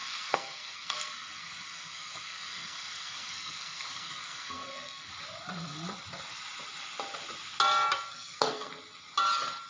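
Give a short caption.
Pumpkin leaves and white mushrooms sizzling in a hot metal pan while a metal spatula stirs them, clanking and scraping against the pan about a dozen times.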